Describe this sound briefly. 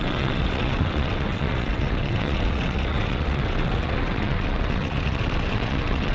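Falcon 9 rocket's first stage, its nine Merlin engines at full thrust during ascent, heard as a steady low rumbling roar.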